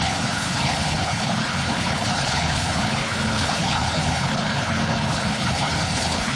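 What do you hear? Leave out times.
A large engine running steadily under load.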